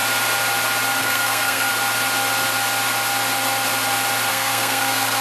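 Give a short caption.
Steady machine hum with a few fixed whining tones from the powered-up Niigata HN100B horizontal machining center.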